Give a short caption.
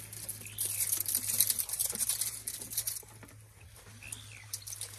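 Elephants chewing thorny branches close up: irregular crunching and crackling as the twigs and thorns are ground between the molars, with brushing of branches against trunk and mouth.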